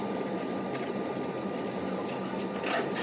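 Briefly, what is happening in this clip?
Steady room hum of a quiet study room, with scattered light taps and clicks from handling a tablet and study sheets on the desk.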